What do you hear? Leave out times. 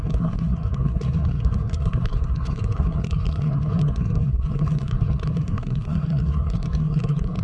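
Steady low rumble of wind and tyre noise picked up by a bike-mounted camera on a road bike riding at about 45 km/h on a rain-soaked road, with frequent small ticks of water drops striking the camera.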